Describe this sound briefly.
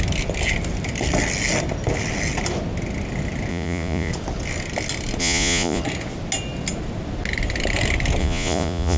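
BMX bike's rear hub freewheel ticking as it coasts, with tyre noise on rubber tiles and a few sharp knocks from the bike.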